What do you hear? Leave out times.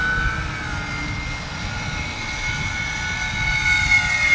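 Radio-controlled model airplane's engine and propeller running in flight, buzzing steadily with its pitch shifting up and down.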